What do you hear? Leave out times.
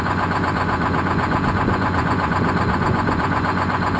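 1959 GMC truck's two-stroke Detroit Diesel engine idling steadily, heard from directly beneath the truck.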